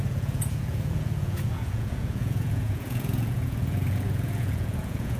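Street traffic: a steady low rumble of engines from tuk-tuks and cars moving close by.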